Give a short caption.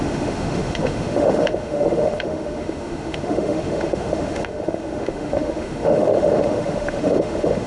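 Muffled underwater noise from a camera held beneath the sea: a rushing water hiss that swells and fades in waves, with scattered sharp clicks.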